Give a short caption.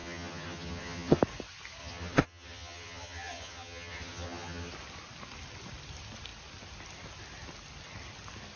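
Steady rain falling on a paved road and roadside foliage, with a few sharp knocks.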